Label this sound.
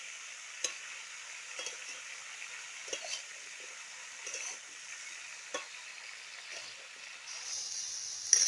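stirring pan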